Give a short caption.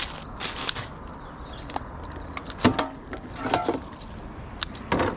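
Footsteps, rustling leaves and the sharp clicks of a litter-picker grabber working through undergrowth, with short bird chirps now and then.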